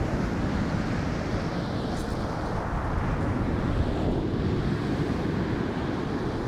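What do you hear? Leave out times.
Stormy Black Sea surf breaking and washing up over a pebble beach, the rush of water rising and falling with each wave.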